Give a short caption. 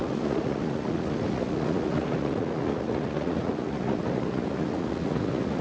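Heavy hurricane-driven surf breaking and washing ashore, with strong wind buffeting the microphone: a steady, even rush of noise.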